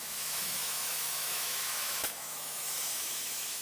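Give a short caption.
Soy-based spray foam insulation gun hissing steadily as it sprays foam into the wall cavities.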